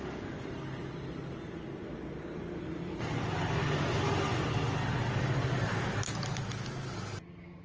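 A motor vehicle's engine running steadily, with a brief cluster of clicks about two-thirds of the way in; the sound drops away sharply near the end.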